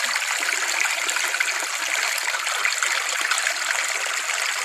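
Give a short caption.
Shallow stream running and trickling over rocks, a steady rush of water.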